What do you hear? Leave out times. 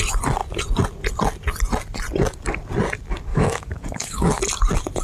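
Close-miked crunching and chewing of refrozen shaved ice dusted with matcha powder and sesame seeds: dense, rapid crisp crunches as bites of the hard ice are broken up in the mouth, with brief let-ups between bites.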